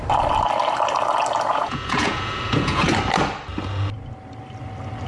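Keurig single-cup coffee maker brewing: coffee streaming into a mug with the machine running, a sharp click a little before three seconds in, then softer near the end.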